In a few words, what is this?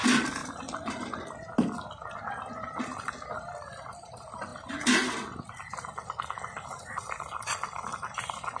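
pot lid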